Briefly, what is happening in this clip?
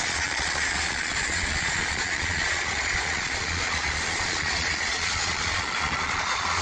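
Freight cars of a Canadian Pacific mixed freight train rolling past at steady speed: a continuous rumble of steel wheels on the rails.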